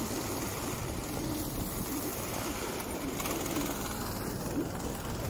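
Motorised snow tow unit (a 'motor-dog' tracked tug) driving over deep snow, its small engine running steadily under way, heard up close from on board.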